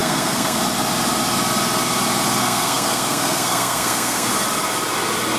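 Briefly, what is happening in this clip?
Heavy truck's diesel engine running steadily as a UD Quester GWE330 tractor unit pulls a lowbed trailer loaded with a CAT 330 excavator slowly past at close range, its engine under load and its tyres on the road.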